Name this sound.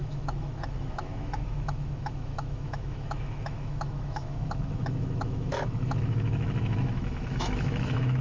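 car indicator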